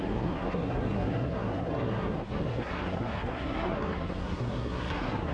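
Wind rushing over the microphone of a motorcycle riding at highway speed, about 98 km/h, with road and engine noise underneath; loud and steady throughout.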